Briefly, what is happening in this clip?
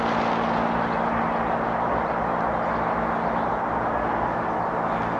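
Steady, unbroken rush of distant road traffic with a low, even hum underneath.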